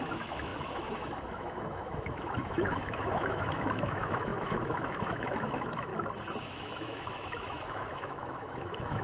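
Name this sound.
scuba bubbles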